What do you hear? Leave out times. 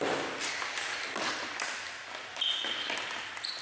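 Floorball sticks striking the hollow plastic ball in a sports hall: a string of sharp clacks from shots and passes, echoing off the hall walls.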